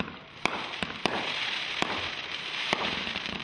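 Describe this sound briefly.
Red Rhino 'Altered Reality' 500-gram aerial repeater cake firing in two volleys: each starts with a quick run of sharp launch reports.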